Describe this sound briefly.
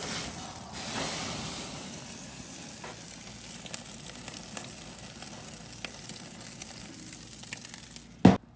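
Steak sizzling in a hot pan.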